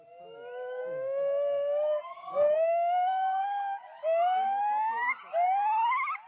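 Male white-cheeked gibbon calling: a series of rising whoops, the first long and low, each following one shorter and higher, coming faster and faster.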